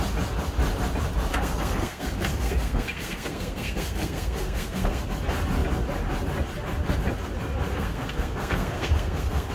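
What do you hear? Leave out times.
Steam train under way, heard from an open coach right behind a 1927 SACM 040 T tank locomotive working uphill: a steady, loud running rumble with wheels clicking over the rails and some steam hiss.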